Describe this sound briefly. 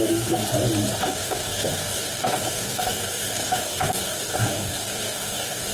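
Chopped onions sizzling in oil in a nonstick pan as they brown, with a silicone spatula scraping and stirring them.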